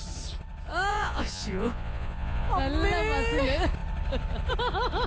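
A man's voice through a stage microphone making drawn-out, sliding vocal sounds, ending in a quick run of short rising-and-falling calls, over a steady low engine-like rumble. A short hiss opens it.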